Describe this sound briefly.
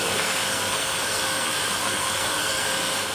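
Hegner scroll saw cutting a bevel in thin wood with a dust extractor running through its hose.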